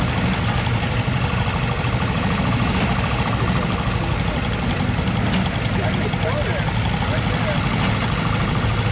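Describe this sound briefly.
Small garden tractor engine running steadily at low throttle, a constant low hum, as the tractor creeps up onto a teeter-totter balance board.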